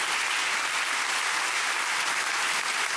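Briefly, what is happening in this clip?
Audience in a packed hall applauding steadily, many hands clapping at once.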